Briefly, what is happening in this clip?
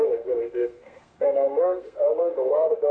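Speech only: a man talking continuously, his voice thin and cut off at the top as over a phone line.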